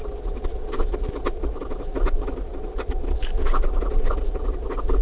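Majohn S7 fountain pen writing quickly on lined notebook paper: its stiff extra-fine nib scratches in a run of short, irregular strokes. The nib has a lot of drag, feedback bordering on unpleasant scratchiness even after smoothing.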